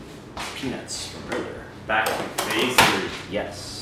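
A sheet pan of peanuts set down on a stone countertop, with one sharp clatter about three seconds in, amid short bits of voices.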